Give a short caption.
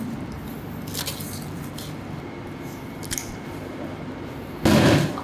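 Boning knife working through a side of beef on a stainless-steel table, with faint scrapes and clicks.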